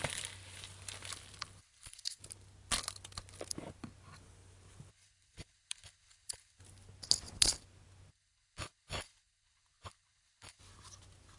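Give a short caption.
Intermittent crinkling and tearing handling noises, broken by sharp clicks and taps.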